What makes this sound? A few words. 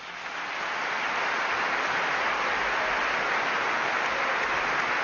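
audience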